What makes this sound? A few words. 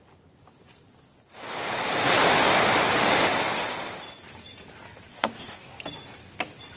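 water drip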